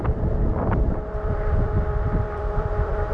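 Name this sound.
motorcycle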